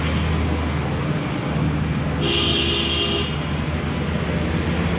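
Steady low rumble of motor vehicle traffic, with a single short toot lasting about a second, about two and a half seconds in.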